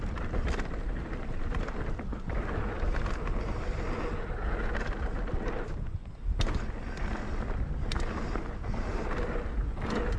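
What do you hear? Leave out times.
Mountain bike descending a downhill trail: tyres rolling over dirt and rocks, with frequent knocks and rattles from the bike and wind rushing over the microphone.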